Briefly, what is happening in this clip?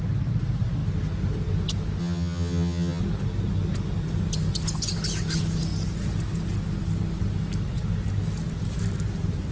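Steady low hum of a vehicle engine idling.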